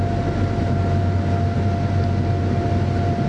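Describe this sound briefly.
Cabin noise of a COMAC ARJ21-700 airliner in descent: a steady rush of air and low drone from its rear-mounted CF34-10A turbofans, with a steady whine over it.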